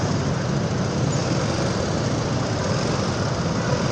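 Steady traffic noise of motorcycles and scooters crawling in a dense jam, their engines running low and even.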